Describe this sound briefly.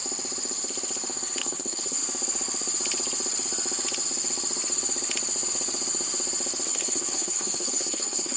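Steady high-pitched drone of insects.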